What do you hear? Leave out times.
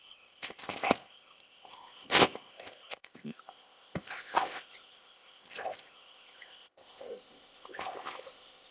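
A red plastic bag crinkling and rustling, with freshwater mussel shells knocking together as hands sort them, in sharp irregular clicks.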